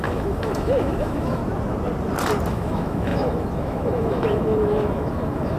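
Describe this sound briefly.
Outdoor park ambience with a pigeon cooing in low wavering notes.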